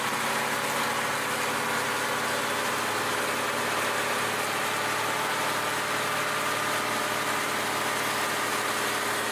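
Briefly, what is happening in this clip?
KamAZ 6x6 truck's diesel engine held at steady high revs while its rear wheels spin on the asphalt in a burnout, over a dense hiss of scrubbing tyres.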